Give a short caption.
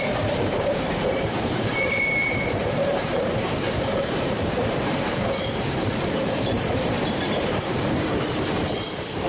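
Intermodal freight train of container flat wagons rolling through.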